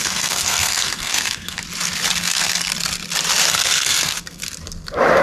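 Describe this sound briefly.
Bee smoker being lit and worked by hand.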